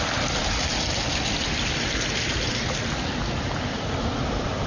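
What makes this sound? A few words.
stream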